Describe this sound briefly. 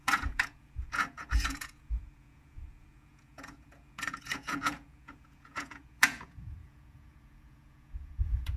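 Plastic clicks and rattles of a cassette being handled and loaded into a Pioneer CT-W205R double cassette deck, in several short groups.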